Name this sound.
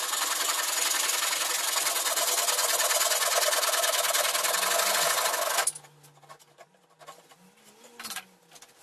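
hand saw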